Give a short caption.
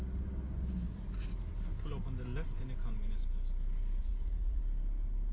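Steady low rumble of engine and road noise inside a moving car's cabin.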